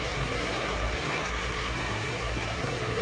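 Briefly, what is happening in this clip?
Engine and road noise heard inside the cab of a heavy vehicle driving at a steady speed: a steady low rumble with a faint, constant hum over it.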